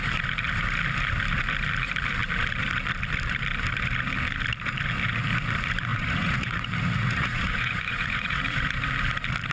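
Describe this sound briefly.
Off-road race buggy at speed on a gravel track, heard from a camera mounted on the car: its Mitsubishi Evo 2.0-litre turbocharged engine running hard under a loud, steady rush of wind and road noise.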